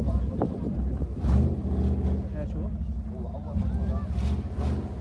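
Off-road vehicle's engine running with a steady low drone, under the chatter and shouts of a crowd of spectators, with a few short rushes of noise.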